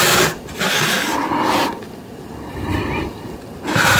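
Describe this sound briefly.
A person breathing close to the microphone.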